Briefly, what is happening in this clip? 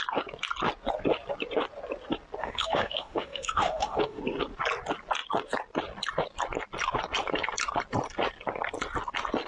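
Close, crackling clicks and crunches of prawn shells being pulled apart by hand, with chewing and biting.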